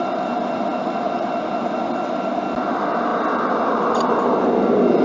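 Jet airliner's engines heard inside the cabin while taxiing: a steady rushing hum with a few thin, steady whine tones above it, growing a little louder in the last couple of seconds.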